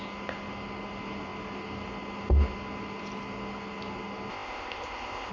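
Steady low electrical hum, broken by a single dull thump about two and a half seconds in.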